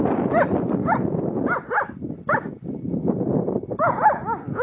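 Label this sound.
dog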